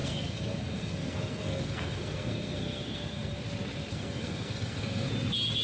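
Steady rumble of road traffic and a running vehicle engine, heard while moving along a road. A brief high-pitched beep comes near the end.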